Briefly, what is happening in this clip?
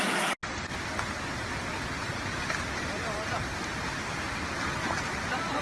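Steady rushing noise of a landslide sliding down a hillside.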